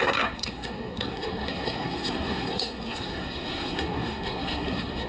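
Small eating and handling noises: a short cluster of mouth and hand sounds at the start, then a few sparse light clicks over a low steady hum.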